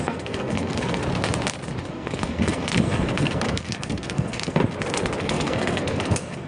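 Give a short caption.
Many fireworks going off: a dense, irregular run of pops, bangs and crackles with hardly a pause.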